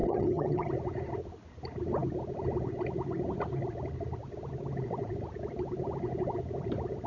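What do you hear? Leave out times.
Steady gurgling of air blown through a drinking straw into a glass of milk.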